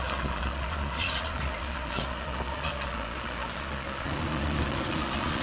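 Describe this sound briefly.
Heavy earthmoving machine's diesel engine running under load.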